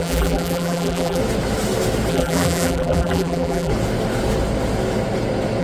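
A steady background hum, with faint chewing and small mouth clicks.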